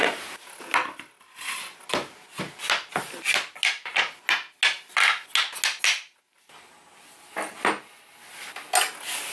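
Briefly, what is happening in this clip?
Sandpaper rubbing on wood as a scalloped wooden strip is sanded by hand: stretches of rubbing.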